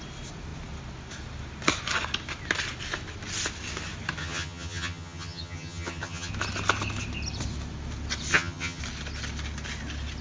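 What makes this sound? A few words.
vehicle engine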